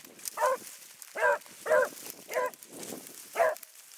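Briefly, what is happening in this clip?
A hound baying as it works through dry brush, giving six short, pitched bays at uneven intervals, with faint rustling between them.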